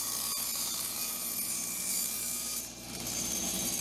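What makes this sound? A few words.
table saw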